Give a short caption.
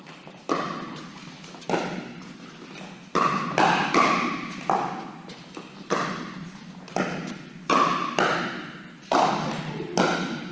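Pickleball rally.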